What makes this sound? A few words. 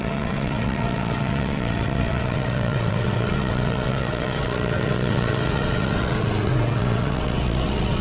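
engine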